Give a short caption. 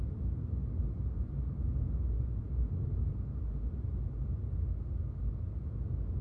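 Steady low rumble of a car driving at road speed: engine and tyre noise.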